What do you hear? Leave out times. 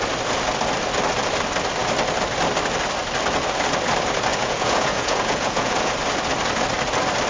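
Steady rain falling on a car's windshield and roof, heard from inside the cabin: a constant hiss of rain with many small, separate drop taps.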